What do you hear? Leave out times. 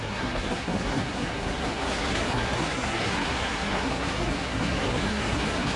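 Train passing at moderate speed.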